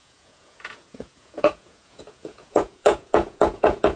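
Cinnamon stick being crushed in a small wooden mortar with a wooden pestle: a few light clicks, then from a little under three seconds in a fast run of sharp wooden knocks, about four a second.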